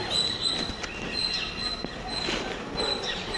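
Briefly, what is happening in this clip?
Birds chirping in a broken high twitter.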